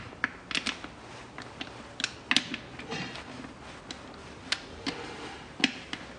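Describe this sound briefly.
Ratchet wrench clicking in short, quick runs while casing bolts on a manual gearbox housing are tightened down, with sharp metallic clicks all through.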